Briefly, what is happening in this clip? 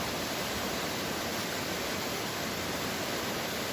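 Swollen river in flood, muddy water rushing over and around rocks in a steady, loud, unbroken rush of water noise.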